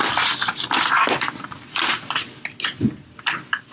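Paper pages of a large picture book rustling and crackling in a run of irregular bursts as pages that have stuck together are pulled apart and turned by hand.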